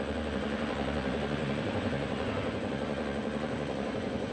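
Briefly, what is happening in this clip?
Racal 150 motorcycle engine idling steadily.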